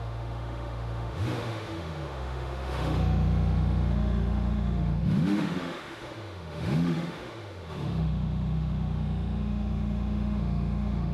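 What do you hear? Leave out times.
Porsche 911 GT2 RS's 3.8-litre twin-turbo flat-six idling through its valve-controlled titanium exhaust. The level steps up and down several times as the exhaust valves are switched open and closed.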